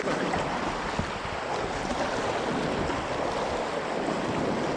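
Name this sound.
river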